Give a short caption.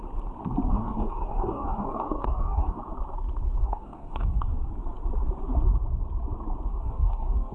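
Muffled water noise recorded underwater: a steady gurgling churn with a low rumble and a few faint clicks.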